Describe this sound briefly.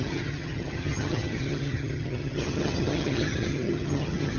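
Coal cars of a freight train rolling past close by: a steady rumble of steel wheels on the rails.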